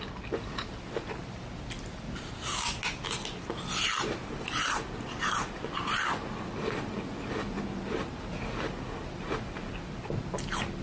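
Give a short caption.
A crisp red apple being bitten and chewed close to the microphone.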